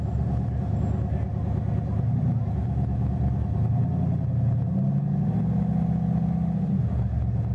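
Rock bouncer buggy's engine running steadily, revving up for about two seconds around the middle before dropping back.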